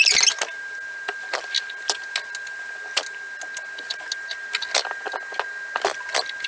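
Play dough being dug out of a plastic tub with a short rustling scrape at the start, then scattered faint clicks and taps as small bits of dough are handled on the table, over a faint steady high whine.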